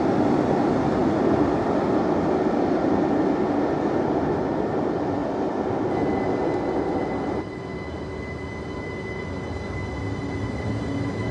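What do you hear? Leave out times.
Electric passenger train moving through a station.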